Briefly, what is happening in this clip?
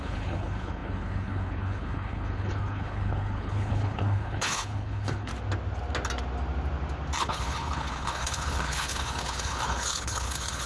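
Stick welding with a 5/32 Lincoln 6011 rod at about 101 amps.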